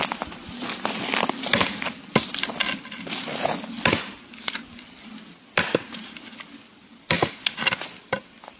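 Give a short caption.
A Cold Steel Trail Hawk tomahawk chopping into a green sapling pole.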